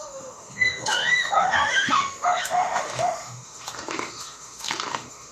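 A dog barks and yelps in a quick run of calls for about three seconds, starting about half a second in. After that come two short sharp sounds, bites into a cob of sweet corn.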